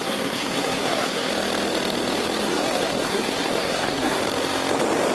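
A 10 hp go-kart engine running steadily while the kart is driven, heard from on board with a dense rush of wind and rattle mixed in.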